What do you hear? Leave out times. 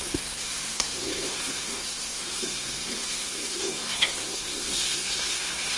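Egg frying in a cast-iron skillet: a steady sizzle.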